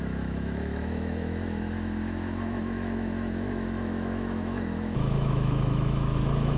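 Motorcycle engine running steadily as the bike rides a rough dirt track, heard from on board. About two-thirds of the way in it suddenly gets louder.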